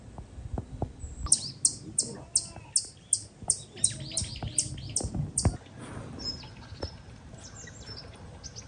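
A songbird singing a fast series of short, high, falling notes, about four a second, starting a second in and stopping about five and a half seconds in, followed by a few softer scattered calls. Faint soft clicks and knocks underneath.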